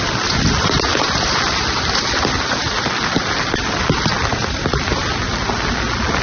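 Rain falling: a steady hiss with irregular sharp drops ticking close by, heaviest in the first half.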